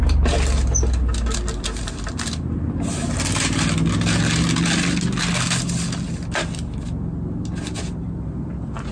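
Parchment paper rustling and small clicks and knocks as pieces are handled on the open plates of a waffle iron, with one sharp click a little under six and a half seconds in.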